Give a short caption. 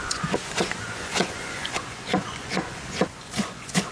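Chef's knife slicing onion, green capsicum and leafy greens on a plastic cutting board.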